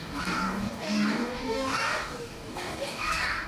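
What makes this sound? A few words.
children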